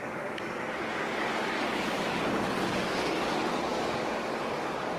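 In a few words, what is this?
rushing noise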